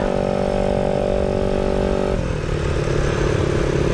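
Yamaha automatic scooter's single-cylinder engine running at steady high revs under throttle, with wind rush on the moving camera. About two and a half seconds in the revs fall sharply to a lower, steady note as the throttle is eased.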